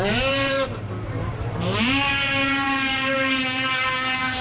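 850-class two-stroke drag-race snowmobile engines launching: a quick rev that rises and falls off in the first second, then about two seconds in the engine climbs sharply in pitch and holds at high steady revs as the sled runs down the track.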